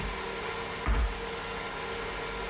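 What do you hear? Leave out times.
A tabletop induction cooker runs with a steady hum made of several fixed tones over an even hiss, from its cooling fan and coil, while salmon and green beans cook in a covered frying pan on top.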